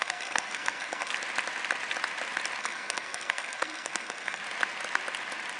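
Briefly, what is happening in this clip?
Large audience applauding, many hands clapping at once.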